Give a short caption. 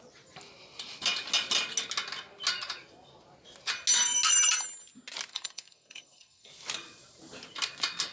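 Metal clinking and tapping from tools on a bicycle's rear hub and axle parts during a freewheel and hub job.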